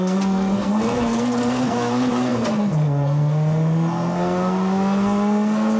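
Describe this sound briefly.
Citroën Saxo rally car's engine at full throttle, heard inside the cockpit: the revs climb steadily in each gear.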